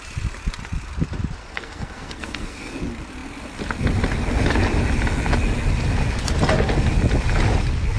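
Mountain bike riding down a dirt trail: tyres rolling, the bike rattling and clicking over the ground, with wind noise on the camera's microphone. It gets clearly louder about three and a half seconds in.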